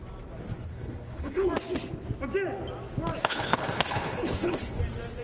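Ringside sounds of a boxing bout: a few sharp thuds of gloved punches and boxing shoes on the ring canvas, with faint shouted voices from around the ring and a low hum behind.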